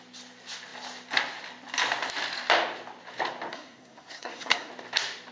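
Paper rustling and flicking as textbook pages are turned, with irregular sharp knocks of books being handled on a table, over a steady low hum.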